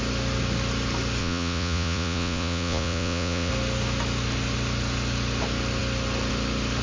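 Steady low mechanical hum with an even hiss over it, unchanging throughout, with a few faint clicks.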